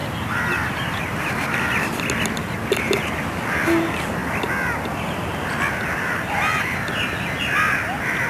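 Several crows cawing over and over, their calls overlapping, with a couple of sharp clicks about two and a half seconds in.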